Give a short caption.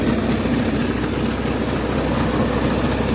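Belt-driven paddy huller running steadily while hulling rice: a loud, continuous mechanical rattle and hum from the hulling drum and its drive belt and pulley.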